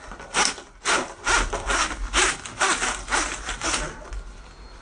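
Taped-together 10mm cables being pushed by hand into 25mm flexible corrugated plastic conduit, rasping against the ribs in short strokes, two or three a second, stopping about four seconds in.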